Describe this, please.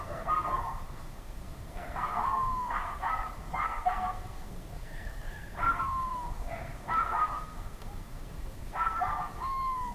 Soundscapes > Nature
Ambience Night StrangeWithDogsBirdWhistle Part2
Record - Zoom h1n. I was interested in bird sound at night, and decided to recorded it part 1
field-recording, eerie, soundscape, nature, strange, night, dogs, background, outdoor, ambient, whistle, mysterious, bird